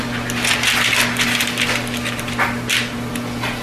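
Light handling sounds of a small metal spring-lever ice cream scoop working thick brownie dough: faint scrapes and soft clicks as a scoop is released onto parchment paper and the scoop goes back into the bowl, with one sharper click about three seconds in. A steady low hum runs underneath.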